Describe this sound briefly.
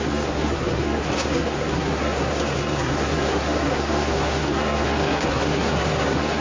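Side-mount blueberry harvester working behind its tractor: steady engine and machinery noise with a constant whine, and a few light ticks scattered through.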